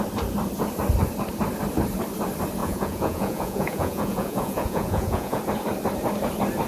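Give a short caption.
BR Standard Class 4 2-6-4T steam tank engine 80136 and its train running, heard from the coach behind the engine.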